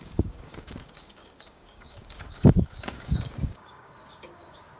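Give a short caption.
Great tits coming and going at a wooden bird feeder.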